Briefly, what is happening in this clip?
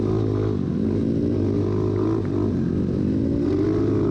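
SSR150 small-wheel pit bike's air-cooled single-cylinder four-stroke engine, heard close up from the handlebars.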